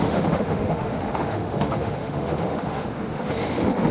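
Steady low wind rumble and handling noise on a handheld camera's microphone while it is carried along a road.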